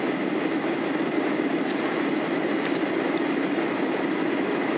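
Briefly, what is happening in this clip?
Steady cabin noise inside a Boeing 737-800 in flight: a constant rumble of airflow and its CFM56 jet engines.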